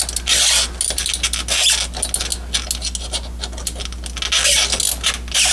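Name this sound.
ratchet wrench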